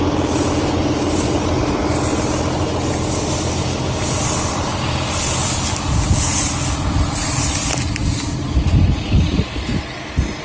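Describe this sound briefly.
Steady hum of an engine idling.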